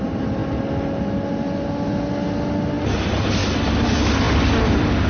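Film car-chase sound: a steady engine drone inside a car. Then, from about two and a half seconds in, a louder low road rumble with harsh scraping bursts as a bare wheel rim grinds along the asphalt.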